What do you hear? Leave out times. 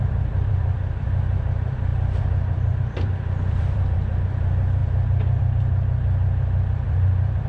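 Diesel engine of a Procharter P4 charter boat running steadily, a constant low hum with a few faint clicks.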